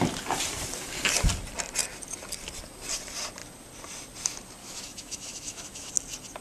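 Small scrapes, clicks and handling rustles of a single-edge razor blade and hands working at the edge of a granite countertop, with a low thump about one and a half seconds in.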